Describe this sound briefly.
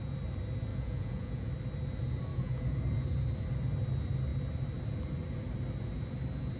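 Caltrain commuter train heard from inside a passenger car, pulling out of a station and picking up speed.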